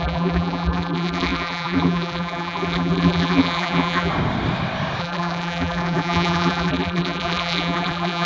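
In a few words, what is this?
jet airliner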